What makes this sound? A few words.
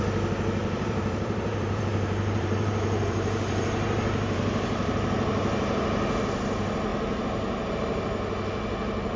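diesel train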